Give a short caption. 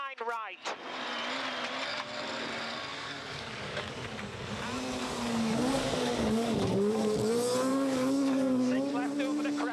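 Rear-wheel-drive rally car engines revving hard on a stage, the engine note rising and falling with throttle and gear changes.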